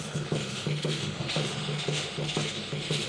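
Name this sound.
drum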